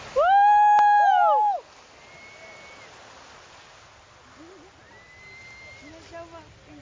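A loud, high-pitched scream held for about a second and a half, with a second voice joining near its end, over the wash of sea water. Fainter voices follow later.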